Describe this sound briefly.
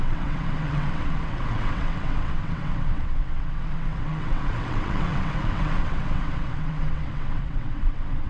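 Heavy wind noise on the microphone and rumble from a rough road surface as a Mercedes-AMG A45 is driven fast. The car's turbocharged four-cylinder engine is heard only faintly underneath, its pitch rising and falling several times.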